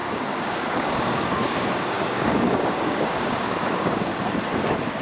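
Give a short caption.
CrossCountry Class 170 Turbostar diesel multiple unit running past along the platform: its diesel engines running under the floor and its wheels on the rails.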